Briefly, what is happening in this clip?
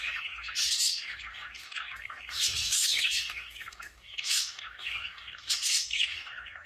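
Budgerigar chattering and warbling: a rapid, continuous run of chirps and harsh squawks.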